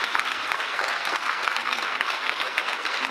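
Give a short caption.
Church congregation applauding, many hands clapping together at a steady level.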